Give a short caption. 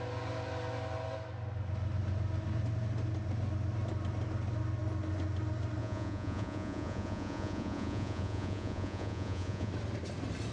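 Freight locomotive air horn sounding a series of long and short blasts for a grade crossing over a steady diesel rumble.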